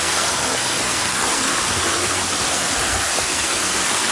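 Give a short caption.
Waterfall pouring into a rock pool: a steady rush of falling water.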